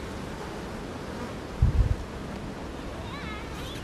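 Honeybees buzzing steadily around an open hive box, with a brief low thump about two seconds in.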